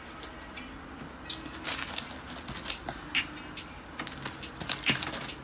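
Close-miked eating sounds: chewing, and crisp fried breading on whiting fish crackling as the pieces are torn apart by hand. The crackles come as scattered short clicks.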